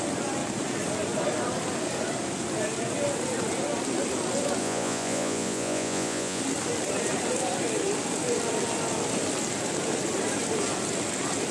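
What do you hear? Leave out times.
Crowd chatter: many people talking at once in a continuous babble, no single voice standing out, with a steady high hiss underneath.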